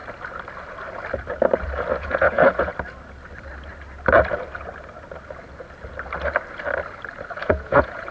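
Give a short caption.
Water sloshing and splashing around a kayak on a riffly river, with irregular sharp knocks and thumps against the hull.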